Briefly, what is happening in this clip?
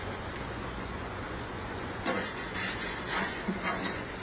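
Steady hiss of rain falling on an umbrella and a wet deck.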